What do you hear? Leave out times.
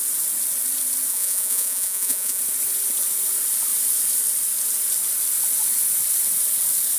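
Steady hiss of water sprayed from a hose, splashing over the metal lid and panel of a gas grill.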